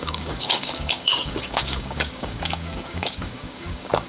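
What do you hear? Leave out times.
People eating: chewing and crunching food, with scattered short clicks of chopsticks and utensils against bowls.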